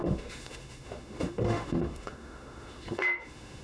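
Metal clanks and knocks of a Type 81 rifle being handled as its dust cover is worked onto the receiver during reassembly: several sharp knocks, the loudest about three seconds in with a brief metallic ring.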